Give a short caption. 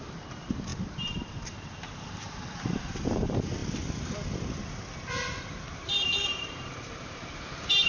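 Street traffic: several short vehicle horn toots.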